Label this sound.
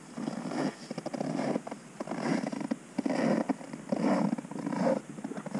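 engine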